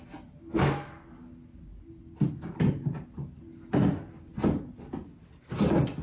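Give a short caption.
Solid-pine IKEA Rast drawers being slid into their chests.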